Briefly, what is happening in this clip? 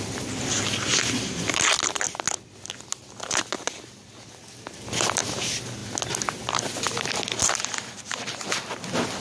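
Irregular rustling and crinkling with sharp clicks: handling noise of a phone rubbing against clothing.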